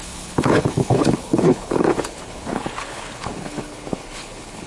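Footsteps crunching in snow: a quick run of loud steps from about half a second to two seconds in, then fainter, scattered steps.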